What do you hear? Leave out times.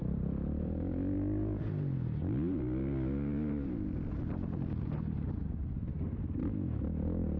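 Two-stroke motocross bike ridden hard: the engine revs up and drops back again and again, climbing sharply in pitch as it accelerates out of turns and backing off between.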